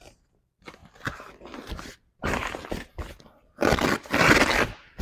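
Heavy zip being pulled along a canvas annex sidewall, with the canvas rustling and scraping against itself. It comes in several uneven rasping strokes, the longest and loudest about four seconds in.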